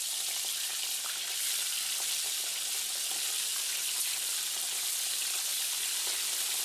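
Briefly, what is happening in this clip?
Panfish fillets deep-frying in about half an inch of hot vegetable oil in a 12-inch cast iron skillet: a loud, steady sizzle.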